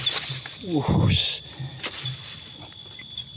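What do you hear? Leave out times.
Bamboo leaves and thin stems rustling and crackling, with scattered sharp snaps and clicks, as someone pushes through a bamboo clump.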